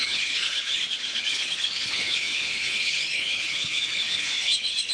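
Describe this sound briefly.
A dense flock of birds chirping loudly in the trees: countless short, rising chirps overlapping into one unbroken chorus.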